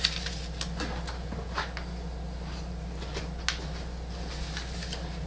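Scattered light taps and rustles of appliqué pieces being handled and laid out on a tabletop light box, over a steady low hum.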